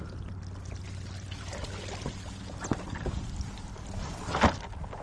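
Water pouring and dripping off a cast net as it is hauled up out of the water into a kayak, with scattered small clicks and one sharp knock near the end.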